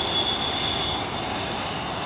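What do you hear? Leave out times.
Steel wheels of a receding freight train squealing against the rails, several high steady squeal tones over a low rumble that slowly fade as the train moves away.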